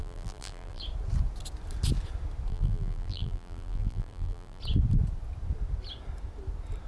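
Birds calling: a short high chirp repeating about every second and a half, with faint low cooing in the last couple of seconds. Under it runs a low rumble with two dull thumps, about two and five seconds in.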